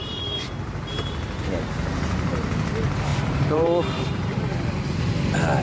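Steady low rumble of road traffic from a busy street.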